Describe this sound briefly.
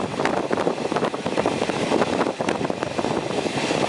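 Passenger train coach running at speed, heard at an open window: a steady rumble of wheels on the rails with frequent rattling clicks and wind noise.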